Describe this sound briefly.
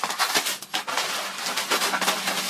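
Tissue paper and plastic packaging crinkling and rustling as they are handled and packed into a wicker basket.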